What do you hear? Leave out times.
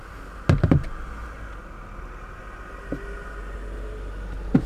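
Rubbing and scraping of things being handled, with several sharp knocks.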